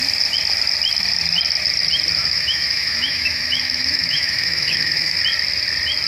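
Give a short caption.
Insect chorus.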